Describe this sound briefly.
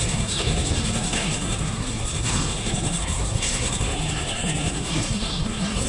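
Colour pencil scratching faintly on paper as a picture is coloured in, in short back-and-forth strokes.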